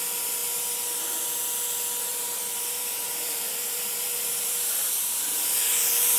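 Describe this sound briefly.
Plasma cutter at 40 amps hissing steadily as its arc cuts through three stacked 1/8-inch steel plates at once.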